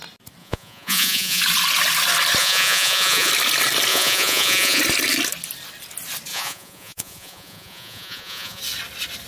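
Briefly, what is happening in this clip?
Water poured into a metal cooking pot.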